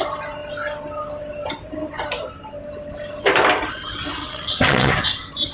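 JCB 3DX backhoe loader's diesel engine running with a steady hum and light ticking, while the backhoe arm swings the bucket from the trolley down into the pit. Two loud clanks come about three and four and a half seconds in, the second the loudest.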